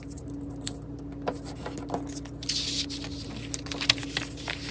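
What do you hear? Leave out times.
Paper rustling, sliding and crinkling as hands fold, press and fit kraft-paper and patterned-paper pieces of a small handmade notebook, with scattered light taps and clicks, over a steady low hum.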